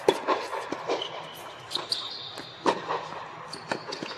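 Tennis rally on an indoor hard court: a string of sharp pops from racket strikes and ball bounces, irregularly spaced, with a few short high squeaks.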